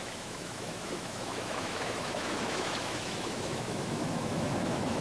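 Small lake waves washing onto a sandy shore around a wading angler, a steady rushing that grows louder toward the end.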